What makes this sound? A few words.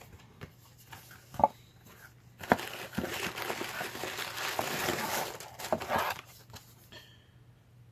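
wrapping paper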